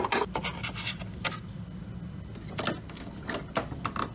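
Scattered light clicks and taps from hands handling a Nespresso capsule espresso machine: a porcelain espresso cup set on its metal cup grid, then the machine's capsule lever being handled. A low steady hum runs underneath.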